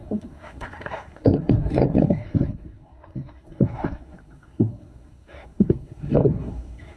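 Irregular knocks, bumps and scrapes as a heavy steel-rimmed tyre is lifted and worked onto a hub spindle.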